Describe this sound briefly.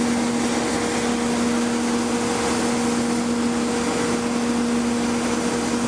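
Steady shipyard machinery hum, one even low drone with a higher overtone, over a constant hiss from hull cutting and grinding work.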